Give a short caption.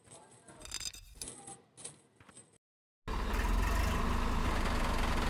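A small metal chain clinking and rattling as it is unhooked by hand and dropped.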